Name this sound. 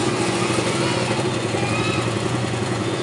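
train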